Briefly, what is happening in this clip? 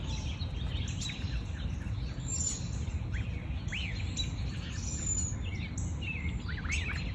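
Ducklings peeping: short, high, scattered peeps, bunched in a few runs, over low background noise.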